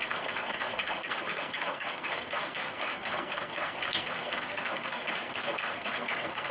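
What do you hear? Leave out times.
Fast, steady clockwork ticking.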